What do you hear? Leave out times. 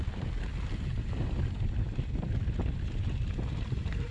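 Mountain bike riding down a dirt trail.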